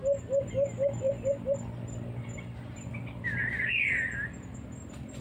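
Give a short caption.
Alimukon dove giving three runs of low cooing notes, each run about a dozen quick, evenly spaced notes. Short falling chirps from other birds come between the runs, over a faint, steady high insect whine.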